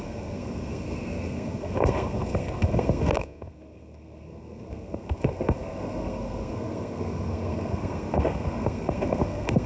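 Handling noise from a handheld phone carried while walking: a steady rubbing rustle with scattered knocks, the two loudest about one and a half and three seconds in, and smaller ones near the end.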